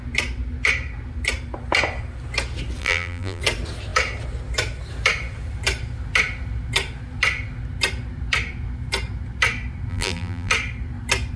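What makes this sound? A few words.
cuckoo clock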